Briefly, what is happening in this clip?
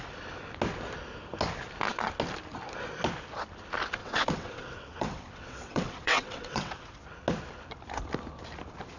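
Chopping at thin sapling stems.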